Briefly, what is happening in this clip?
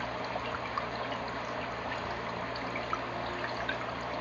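Aquarium water running and trickling steadily, as from a filter outflow falling into the tank, with many small bubble pops and a steady low hum.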